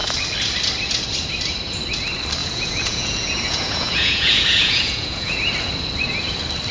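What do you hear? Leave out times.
Rainforest ambience: a steady high insect drone.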